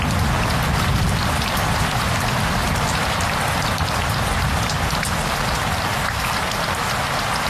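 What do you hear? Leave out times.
Rain falling steadily, an even hiss.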